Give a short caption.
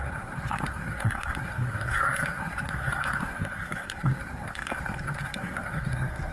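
Muffled underwater ambience picked up by a submerged camera: a steady watery hiss with scattered clicks and low rumbling bumps.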